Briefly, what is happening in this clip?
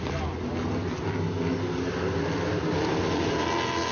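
Several vintage stock cars racing together, their engines rising and falling in pitch as they accelerate and lift for the turns.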